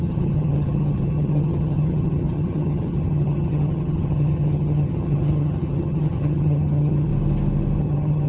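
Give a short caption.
Engine and road noise heard from inside a moving bus.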